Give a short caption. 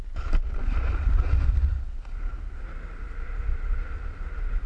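Wind buffeting a head-mounted GoPro's microphone while snowboarding downhill, with the board scraping over the snow.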